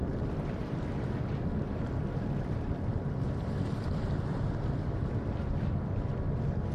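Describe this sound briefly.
Steady wind rumbling on the microphone, with no distinct firework bangs.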